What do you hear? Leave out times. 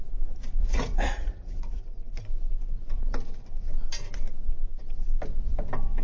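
Scattered metal scrapes and clicks as a steel tool prods and pries at burning rubber inside a trailing arm bushing sleeve, over a loud, steady low rumble.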